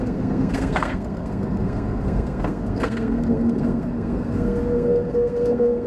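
Lisbon tram 28 heard from on board while running: a steady electric motor hum over the rumble of steel wheels on the rails, with a few sharp clanks. From about four and a half seconds in, as the tram rounds a bend, a steady higher tone joins and pulses in loudness.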